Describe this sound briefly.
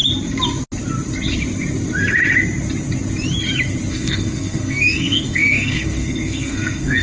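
A drongo singing: a busy run of short whistled notes and scratchy chirps.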